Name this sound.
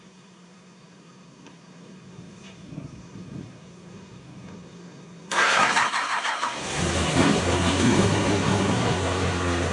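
diesel engine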